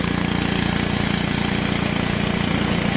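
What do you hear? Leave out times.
Pressure washer engine running steadily under load, with the hiss of water jetting from a Ridgid 18-inch surface cleaner as it is pushed over concrete.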